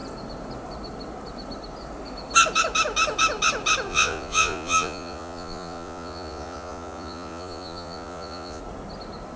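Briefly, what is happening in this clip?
Western gray squirrel giving alarm calls.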